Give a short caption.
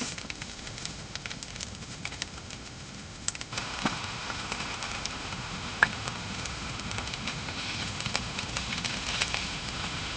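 Sausages and bacon frying in oil in a frying pan: a steady sizzle with spitting crackles.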